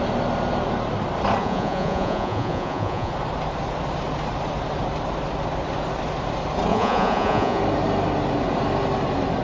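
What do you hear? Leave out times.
Bus engine running as the bus moves slowly through an automatic bus wash, mixed with the steady noise of the wash's rotating brushes.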